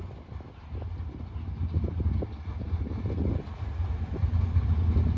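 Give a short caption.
Super Stock drag-racing cars idling, a low, uneven engine rumble that grows steadily louder.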